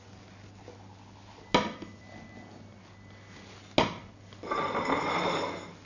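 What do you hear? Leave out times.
Bowls and plates being set down on a wooden countertop.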